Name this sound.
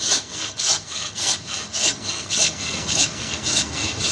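hand saw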